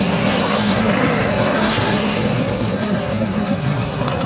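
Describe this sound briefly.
Claas Jaguar 970 self-propelled forage harvester working under load, its engine, chopper and Direct Disc cutter bar chopping whole-crop triticale, with the tractor and silage trailer running alongside. A steady, dense machine noise with a thin high whine over it.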